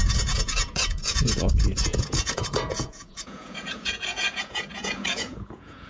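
Rapid scraping strokes on the steel shell of an M42 helmet, working off paint softened by stripper. The strokes are loud for about three seconds, then lighter and fainter, and stop shortly before the end.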